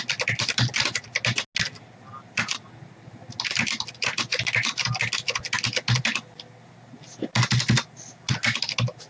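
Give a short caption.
Typing on a computer keyboard.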